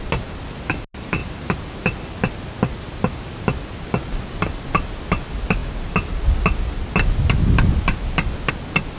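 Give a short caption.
Hand-twisted spice grinder clicking as it grinds pepper over a steak.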